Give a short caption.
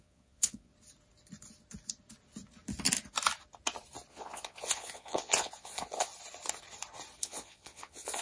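Origami paper rustling and crinkling as it is folded and creased by hand.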